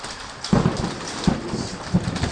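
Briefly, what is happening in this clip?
Steady rain.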